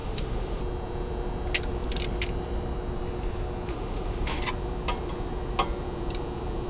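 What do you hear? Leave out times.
Hand tools clinking against metal on a Duramax diesel engine while the glow plug wire nuts are worked loose: scattered sharp metallic clicks and clinks over a steady low hum.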